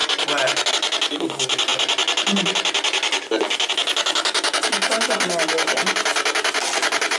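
Spirit box sweeping through radio stations, played through a small external speaker: a rapid, even chopping of radio static with brief snatches of broadcast voices breaking through.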